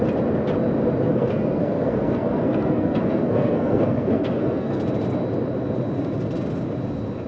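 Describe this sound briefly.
Rail-Veyor train of electrically driven two-wheeled ore cars rolling along its light-rail track.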